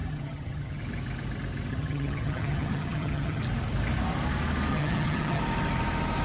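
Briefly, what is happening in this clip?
Kubota L2500 compact tractor's diesel engine running as the tractor drives past, a steady low hum.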